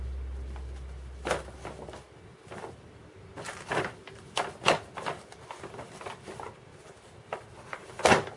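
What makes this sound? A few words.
paper bag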